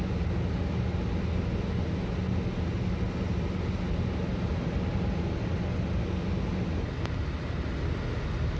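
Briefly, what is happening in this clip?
Steady road and engine drone heard inside a moving car's cabin on a highway.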